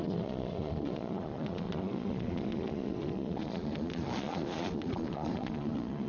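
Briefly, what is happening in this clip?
Steady low rumble of aircraft noise on an airport apron.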